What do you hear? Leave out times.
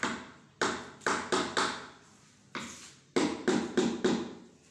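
A hand tool tapping and knocking on floor tiles and mortar during tile repair.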